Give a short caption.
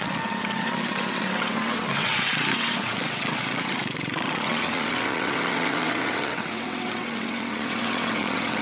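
Go-kart engine on a motorized tricycle running under way, its pitch dipping and climbing again several times as the throttle is eased and reopened.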